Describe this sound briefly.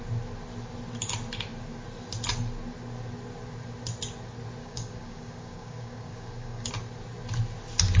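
Irregular clicks of a computer mouse and keyboard.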